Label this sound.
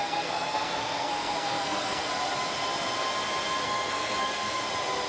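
server fan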